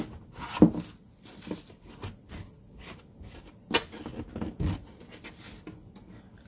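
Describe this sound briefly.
PVC pipe fittings handled on a plywood bench: a plastic union nut screwed together by hand.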